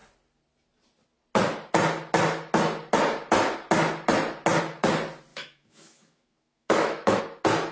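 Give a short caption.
Metal cake pans full of batter being banged repeatedly on a wooden countertop to knock the air bubbles out.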